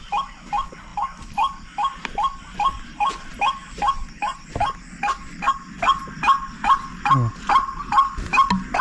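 White-breasted waterhen (ruak-ruak) call played as a hunting lure: a fast, even series of 'kru-ak' notes, about three a second, each a short downward sweep. The calls grow louder in the second half.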